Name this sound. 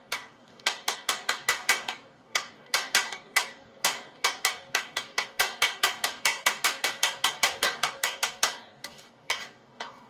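spatula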